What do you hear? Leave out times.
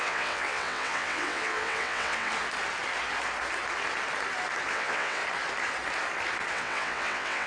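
Audience applauding steadily, a dense patter of many hands.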